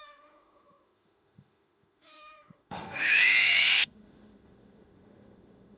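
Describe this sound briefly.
Three short meows, each falling in pitch.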